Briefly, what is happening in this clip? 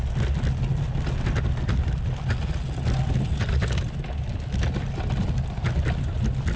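Bicycle rattling over rough cobblestones (pavé): a steady low rumble with a dense run of irregular clicks and knocks as the bike is shaken.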